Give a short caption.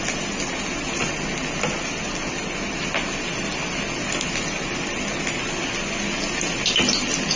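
Onion pakora batter deep-frying in hot oil in a kadhai.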